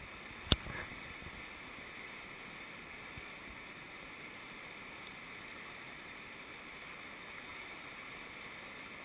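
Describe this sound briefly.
Steady rush of a fast, rocky river's rapids. A handful of sharp knocks or clicks cut through it.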